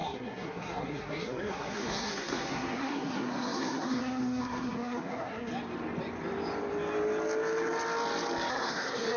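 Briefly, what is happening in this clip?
A pack of NASCAR Cup stock cars' V8 engines running past, the pitch sweeping up and falling away as the cars go by, the sound loud and continuous.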